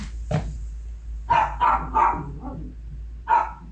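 A dog barking: a quick run of three or four sharp barks about one and a half seconds in, then two more near the end.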